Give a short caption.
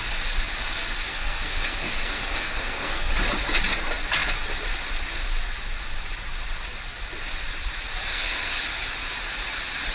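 Wind buffeting the camera microphone over the steady wash of sea water on the rocks, with a few short rustles and knocks from handling.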